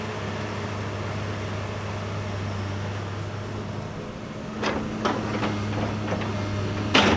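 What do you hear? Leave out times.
Kobelco hydraulic excavator's diesel engine running steadily under digging load, with sharp metallic clanks and knocks as the bucket works.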